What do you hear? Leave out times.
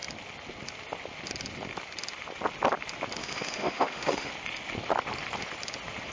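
Caloi XRT mountain bike riding over a rough dirt road: tyres on loose gravel with irregular knocks and rattles as the bike bumps over ruts, under wind noise on the microphone.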